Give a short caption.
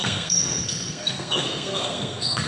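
Live sound of an indoor basketball game: a basketball bouncing on the hardwood gym floor, short high sneaker squeaks and indistinct players' voices echoing in the hall.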